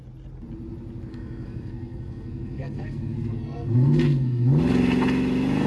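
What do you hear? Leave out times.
Dodge Charger Scat Pack's V8 revving hard while spinning its rear tyres through a donut.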